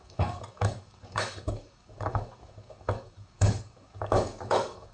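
Irregular sharp metal clicks and taps of a valve-keeper insertion tool against the valve stem and spring retainer of a 4-stroke scooter cylinder head, as tiny valve keepers are pressed into the retainer. About a dozen, some with a light knock under them, the loudest a little past the middle.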